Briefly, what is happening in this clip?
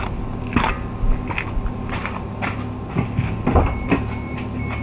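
Kei car engine idling through a cheap aftermarket rear-piece muffler: a steady low hum with irregular ticks and clicks.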